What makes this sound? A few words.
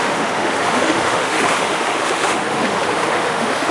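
sea waves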